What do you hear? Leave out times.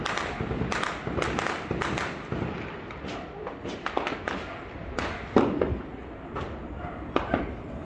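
Gunfire.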